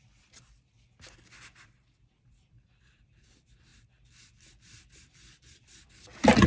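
Oil pastel rubbed on paper in short scratchy strokes, quickening to a run of about five strokes a second. Near the end a loud, brief bump, a mishap.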